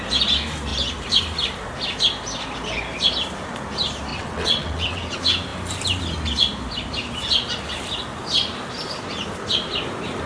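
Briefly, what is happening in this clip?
Dense, irregular chirping of small birds.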